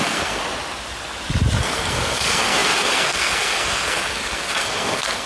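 Small waves washing up and breaking on a shingle beach, with wind buffeting the microphone in a low rumbling gust about one and a half seconds in. A few light clicks sound near the end.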